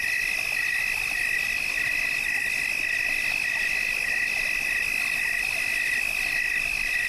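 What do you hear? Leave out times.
Night insect chorus.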